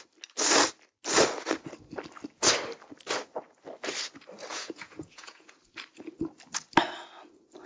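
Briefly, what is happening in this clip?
Close-miked mouth sounds of eating.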